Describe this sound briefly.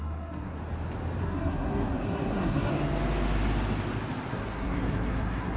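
Traffic on a busy urban main road: cars passing steadily in a continuous rumble.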